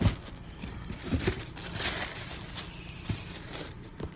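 A cardboard sneaker box being handled and a pair of Yeezy Boost 350 V2 sneakers pulled out of it, with paper rustling and crinkling and a few light knocks against the box. The rustling is loudest about two seconds in.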